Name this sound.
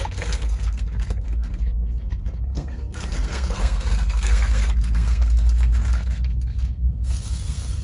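plastic bag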